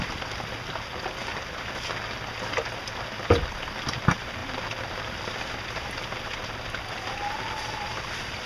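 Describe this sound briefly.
Styrofoam bits and cement being stirred in a plastic bucket with a hand tool: a steady gritty rustle with scattered sharp knocks of the tool against the bucket.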